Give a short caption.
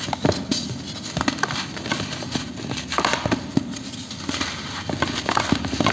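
Dried pure cement pieces crunching and crumbling as hands snap and squeeze them.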